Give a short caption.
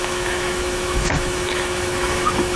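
Knocks in the roof void above a false ceiling.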